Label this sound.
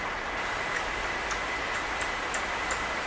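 ticking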